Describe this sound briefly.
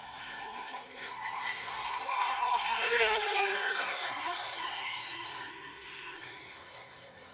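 High-revving engine of an RC delta-wing model aircraft, a piped engine that leaves a smoke trail, running as a steady whine in flight.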